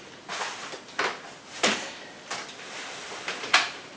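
Cybex Mios compact stroller being unfolded: its folding frame and handlebar mechanism clack and click as the chassis opens, about five sharp knocks spread over four seconds with handling rustle in between.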